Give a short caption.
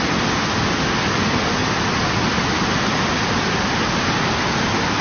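Fast mountain river rushing through boulder rapids: a steady, unbroken rush of white water.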